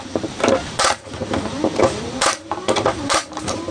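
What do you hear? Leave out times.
Nail gun driving nails through thin plywood into the edge of a wooden frame: a series of sharp clacks.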